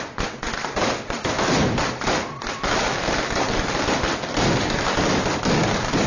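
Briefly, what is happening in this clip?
Firecrackers going off in a rapid, continuous volley of sharp cracks and bangs.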